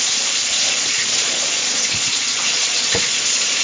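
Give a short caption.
Fish frying in hot oil: a steady sizzling hiss with a few faint pops.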